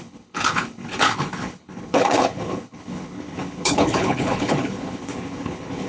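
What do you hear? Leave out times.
Washing up at a kitchen sink: a plastic colander and kitchen utensils clatter and knock.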